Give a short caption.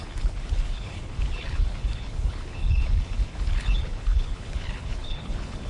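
Outdoor wind rumbling unevenly on the microphone, with water lapping against the rocks at the water's edge. Faint short high chirps are scattered throughout.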